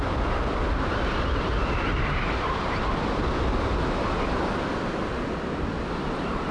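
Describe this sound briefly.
Surf washing in with wind buffeting the microphone: a steady rushing noise with a heavy low rumble.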